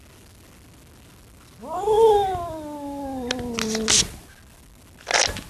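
Fighting cats: one cat gives a drawn-out yowl of about two seconds, falling in pitch, that breaks off in a sharp spit. About a second later comes a loud hiss, then a few short clicks.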